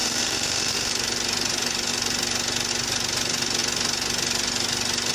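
Cine film projector running: a steady mechanical whirr with a fast, even clatter from the film advance.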